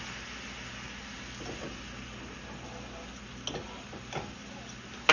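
Caramel sauce with butter sizzling in a stainless steel pan. A spoon stirs it and knocks against the pan three times in the second half, the last knock the loudest.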